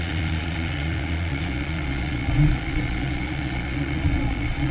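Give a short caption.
Takeuchi TB175 excavator's diesel engine running steadily under working load with its hydraulics, heard from inside the cab.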